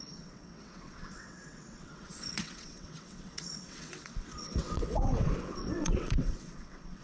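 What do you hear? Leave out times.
Rainforest ambience.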